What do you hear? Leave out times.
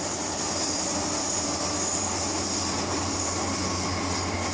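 MTR M-Train (Metro-Cammell electric multiple unit) heard from inside the passenger car while running: a steady, loud rumble of wheels on rail and traction equipment.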